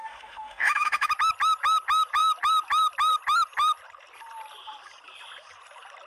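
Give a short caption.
Female zebra dove (local perkutut) calling.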